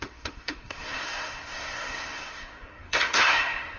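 Light, quick taps of a claw hammer driving a roll pin into the gearbox selector, about four taps in the first second. A soft hiss follows, then a loud bang about three seconds in.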